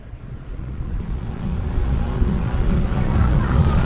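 Passenger train running, heard from inside a coach by an open window: a steady low rumble with rushing wind that fades in and grows louder.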